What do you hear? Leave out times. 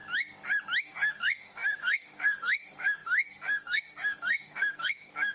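A cockatiel calling over and over in short, sharp chirps.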